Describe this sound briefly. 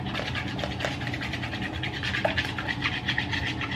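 Raw eggs being beaten in a bowl with a utensil: a rapid, steady run of scraping ticks as the utensil whips through the eggs and knocks the bowl, with a few louder clicks scattered through it. A steady low hum runs underneath.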